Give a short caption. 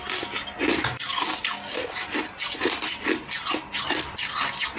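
Frozen matcha ice discs being bitten and chewed close to the microphone.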